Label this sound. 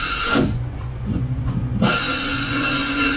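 circular saw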